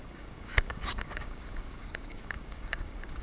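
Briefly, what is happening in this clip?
Footsteps of a person walking up a rough grassy slope.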